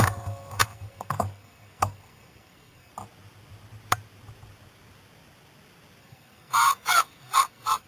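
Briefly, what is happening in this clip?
Two shotgun blasts from a semi-automatic Beretta Xtrema 12-gauge.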